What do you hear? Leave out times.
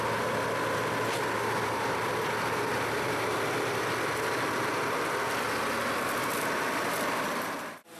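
Farm machinery running during corn chopping: the diesel engines of tractors and a Claas forage harvester.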